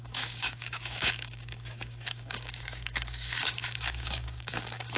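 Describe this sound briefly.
Pokémon booster pack's foil wrapper being torn open and crinkled by hand.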